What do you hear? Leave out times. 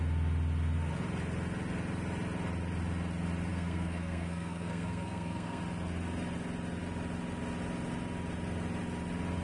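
A small ferry boat's engine runs steadily under way.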